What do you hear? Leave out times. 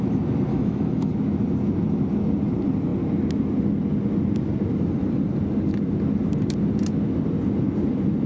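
Steady cabin noise inside an Airbus A319 on its approach to land: rushing airflow and the CFM56-5B engines running, with a low, even hum and a few faint ticks.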